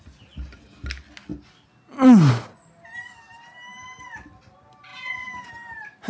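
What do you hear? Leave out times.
Knocks, taps and clinks of a spoon, a ceramic mug and a small plastic Yakult bottle being handled on a table.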